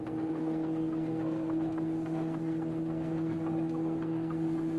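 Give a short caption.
Belt-driven wooden threshing machine running at speed: a steady, even hum from the spinning drum with rattling and light ticking as sheaves go through.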